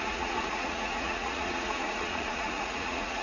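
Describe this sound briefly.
Metal lathe running steadily with its carriage on fine power feed, the tool taking a light turning cut along a cast iron bar.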